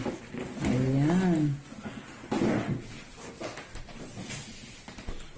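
Rolled inflatable stand-up paddle board being stuffed into its backpack bag: irregular rustling of stiff PVC and bag fabric with small knocks and bumps.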